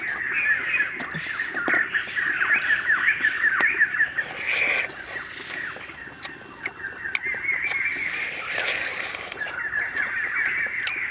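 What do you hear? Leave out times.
A dense night chorus of rapid trilling animal calls, swelling and fading in loudness, with scattered sharp clicks from a knife cutting through a roasted duck.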